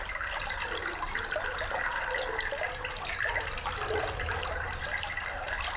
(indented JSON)
{
  "title": "Chambery, France - Train tunnel",
  "date": "2017-06-05 12:30:00",
  "description": "Into an underground mine train tunnel, water is quietly flowing.",
  "latitude": "45.56",
  "longitude": "5.90",
  "altitude": "291",
  "timezone": "Europe/Paris"
}